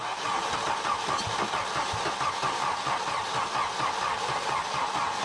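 Volvo 740 Turbo's B230FT turbocharged four-cylinder being cranked over by the starter motor, turning steadily with an even pulse but never firing: the engine is not getting fuel.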